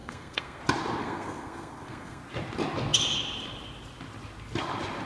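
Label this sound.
tennis ball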